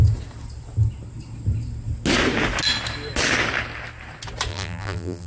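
.22 LR precision rifle firing one shot, a sharp crack about three seconds in. About a second before it comes a shorter rush of noise, with a few faint knocks earlier.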